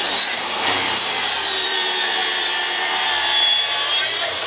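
Track saw (a plunge circular saw running along a guide rail) cutting through a sheet of plywood: a steady, loud, high whine of the spinning blade mixed with the rasp of the blade in the wood.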